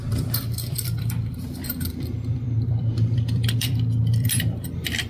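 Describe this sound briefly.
Small plastic and metal parts of a Kaido House Datsun 510 wagon die-cast model car clicking and tapping as hands take it apart and handle its interior tub and wheeled base. The clicks are scattered.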